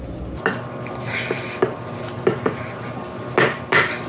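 A silicone spatula taps and scrapes against a glass mixing bowl as cake batter is scooped out into a bundt pan. There are scattered sharp taps, and the loudest two come close together near the end.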